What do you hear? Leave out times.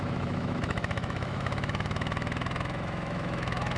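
Kubota RT120 walking tractors' single-cylinder diesel engines running steadily under load as they haul trailers of rice sacks through deep mud, the engine pitch shifting slightly up and down.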